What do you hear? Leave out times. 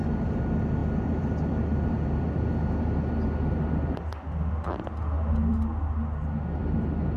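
Steady airliner cabin noise in flight, heard from inside the cabin: a loud, even rush of engines and airflow over a low hum, with a faint steady high whine.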